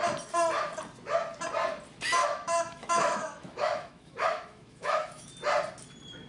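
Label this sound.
dog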